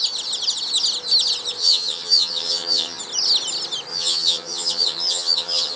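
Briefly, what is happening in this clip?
Buff ducklings peeping nonstop.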